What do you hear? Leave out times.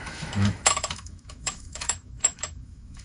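Hands handling a 1/7-scale RC car's chassis and wheels.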